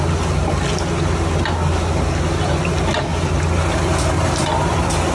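Long metal ladle stirring a thick masala in oil around a large aluminium pot, knocking and scraping against the pot several times, over a steady low hum.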